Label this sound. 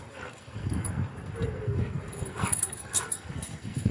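dog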